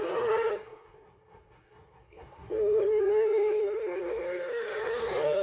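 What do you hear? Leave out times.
Steam whistle of Baldwin 0-6-0 locomotive No. 58 blowing four blasts, long, long, short, long: the grade-crossing signal. Before the whistle, the approaching train gives a steady rumble.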